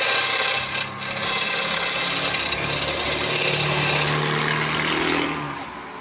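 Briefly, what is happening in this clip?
Turning tool cutting a wooden blank spinning on a wood lathe: long loud scraping cutting passes, broken by several short pauses where the tool comes off the wood.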